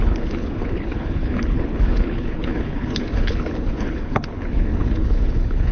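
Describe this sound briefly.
Mountain bike riding down a dirt singletrack trail: a steady rolling rumble from the tyres and frame, broken by frequent clicks and rattles as the bike goes over bumps.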